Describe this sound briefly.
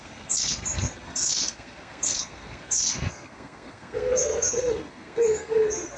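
Long-tailed tits calling: high, thin, repeated notes with short trills.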